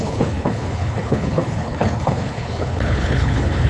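Wheels of a single Chizu Express diesel railcar clacking over rail joints, the clicks coming in quick pairs as each bogie's axles cross, over a low running rumble that grows louder about three seconds in.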